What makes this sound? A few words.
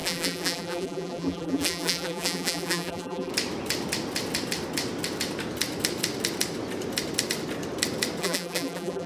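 clicking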